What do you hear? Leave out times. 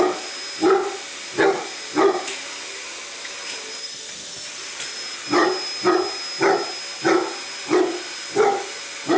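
Basset hound barking at a running vacuum cleaner in quick runs of three to seven loud barks.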